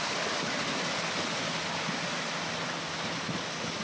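Loose rock and gravel sliding down a shale cliff face in a rockslide: a steady rushing hiss that slowly fades as the slide tails off.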